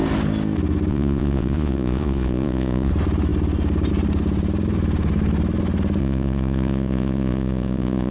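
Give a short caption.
KTM RC 200's single-cylinder engine running through an SC-Project aftermarket exhaust while riding in traffic. The engine note rises and falls several times as the rider opens and closes the throttle.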